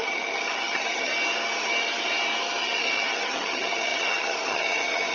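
Electric hand mixer running steadily, its twin beaters whirring through thick cake batter in a stainless steel bowl.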